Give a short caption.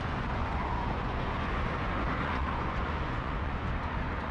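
Street traffic.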